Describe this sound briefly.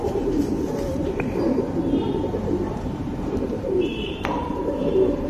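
Domestic pigeons cooing, low coos overlapping one another.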